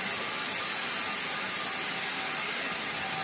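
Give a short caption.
Large water-cooled diamond circular saw blade of a DAFON kerbstone cutting machine cutting through granite blocks: a steady, loud hissing grind with faint steady tones in it.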